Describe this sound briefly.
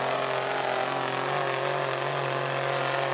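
Semi truck's diesel engine running at full throttle under heavy load as it drags a weighted pulling sled.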